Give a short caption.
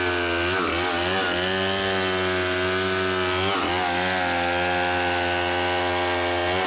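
Stihl MS070 two-stroke chainsaw running steadily while ripping a coconut log lengthwise into lumber. Its engine pitch dips briefly and recovers many times as the chain bites and the engine takes the load.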